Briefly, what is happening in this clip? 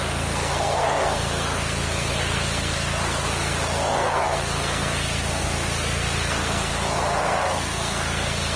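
Simpson PowerShot 3700 PSI gas pressure washer with a Honda engine running steadily at full throttle while its wand blasts a jet of water onto brick.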